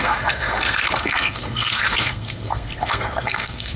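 Irregular splashing and sloshing of shallow water as hands grope for fish inside a bamboo polo fish trap.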